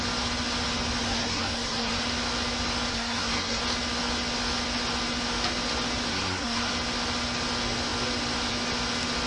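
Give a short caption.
Steady machine hum with an even hiss and one constant low tone, unchanging throughout, like a fan or similar motor running.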